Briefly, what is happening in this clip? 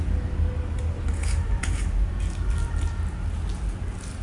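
Boiled rice being squeezed and mixed by hand with coriander paste on a steel plate: irregular small wet squelches and clicks of fingers against rice and metal, over a steady low hum.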